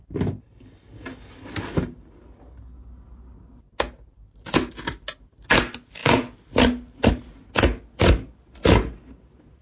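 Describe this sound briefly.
Cardboard shipping box being handled and opened with gloved hands.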